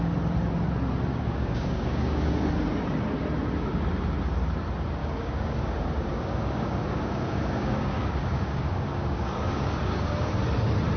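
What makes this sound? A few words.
siren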